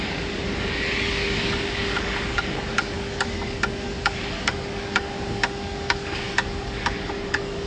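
Hand screwdriver driving a screw into a brass drawer handle, with sharp, evenly spaced clicks about twice a second starting about one and a half seconds in. A steady machine hum runs underneath.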